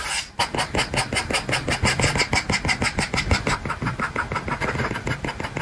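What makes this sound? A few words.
stylus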